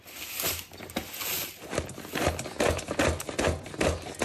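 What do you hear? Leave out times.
Hand-pressed manual food chopper chopping raw green mango, onion, coconut and chillies.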